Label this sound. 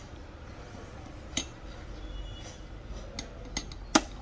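portafilter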